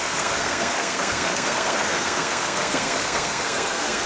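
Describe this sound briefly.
Rain pouring down steadily on garden trees and grass: an even, unbroken hiss of downpour.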